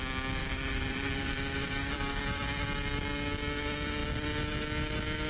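Yamaha RX-King two-stroke single-cylinder motorcycle at full throttle on a top-speed run, holding high revs with its pitch creeping slowly upward, with heavy wind rush on the microphone.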